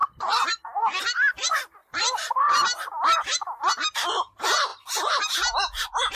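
Black-crowned night herons giving short, harsh calls in quick succession, about three a second.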